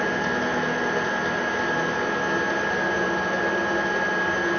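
Electric stand mixer running steadily on low speed, its beater working through cake batter: a constant motor hum with a thin high whine.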